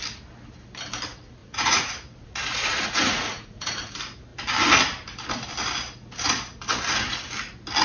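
A table knife scraping across crisp toast as butter is spread, in about ten short strokes.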